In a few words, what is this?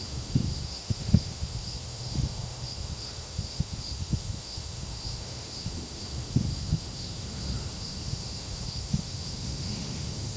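cricket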